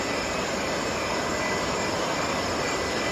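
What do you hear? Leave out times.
Jet engines of a Boeing 787-9 Dreamliner moving along the runway.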